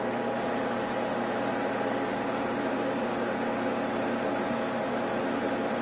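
Kelant Combat S500 resin 3D printer homing: its Z-axis stepper motor drives the build plate slowly down, giving a steady whining hum with fixed tones and no change in pitch.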